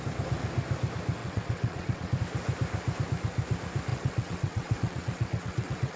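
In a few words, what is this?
motorcycle engine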